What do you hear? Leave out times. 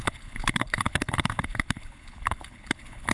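A mountain bike ridden fast down a dirt slalom course: continuous rattling of the bike with frequent sharp knocks over the bumps, and steady tyre noise on the dirt.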